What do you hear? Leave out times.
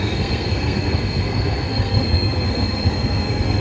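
Regional passenger train rolling through the station over a steady low rumble.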